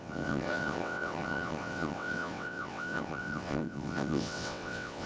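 Police car siren on a fast yelp cycle, about three sweeps a second, each rising quickly to its peak and falling away; it grows slightly fainter near the end.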